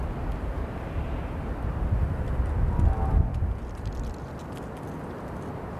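Wind buffeting the microphone: an uneven low rumble that eases about three and a half seconds in.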